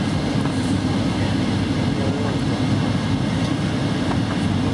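Airliner cabin noise: the steady low rumble of the engines and airflow heard from inside the passenger cabin in flight.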